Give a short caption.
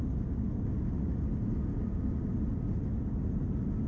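Steady, loud low rumble of a vehicle in motion, with a faint whine that rises slowly in pitch throughout.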